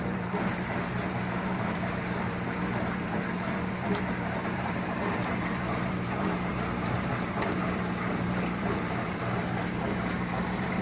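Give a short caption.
Portable countertop dishwasher running a strong wash: a steady hum from its small magnetic-drive submersible pump, with water spraying and splashing inside the tub.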